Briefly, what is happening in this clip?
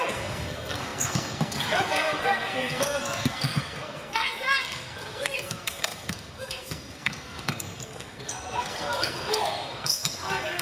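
Basketballs bouncing on a hardwood gym floor amid many overlapping voices of players and spectators, echoing in a large gymnasium.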